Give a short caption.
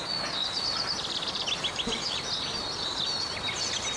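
Outdoor ambience: small birds chirping and twittering over a steady background hiss.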